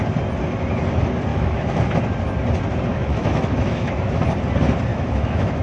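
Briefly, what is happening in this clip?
Hino AK8 bus's turbo-diesel engine running under way, heard from inside the cabin together with body rattles and wet-road noise.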